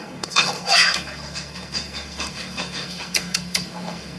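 Clinks and rattles of a metal pot and hard fried crab shells being handled over a plate, thickest in the first second, then a few sharp clicks about three and a half seconds in.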